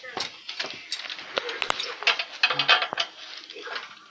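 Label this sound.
voice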